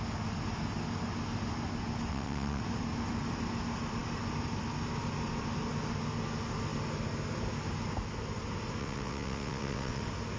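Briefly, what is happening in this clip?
New Holland CX8040 combine harvester running hard while harvesting wheat.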